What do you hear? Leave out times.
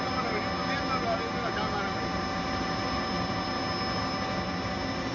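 Helicopter in flight heard from inside the cabin: a steady turbine whine with several held tones over a constant engine and rotor drone.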